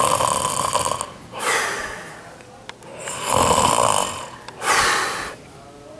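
A man snoring in his sleep: four snoring breaths of about a second each, one after another, then a short pause near the end.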